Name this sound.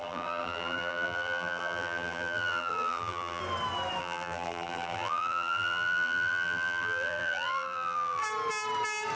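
fire truck siren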